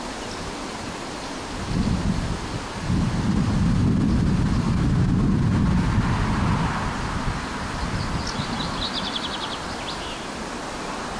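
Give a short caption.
Wind buffeting the microphone in three long low rumbling gusts, with small birds chirping and trilling faintly now and then.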